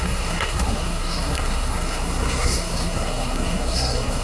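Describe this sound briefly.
Boat engine idling with a steady low hum. Short high chirps and a few sharp clicks are scattered over it.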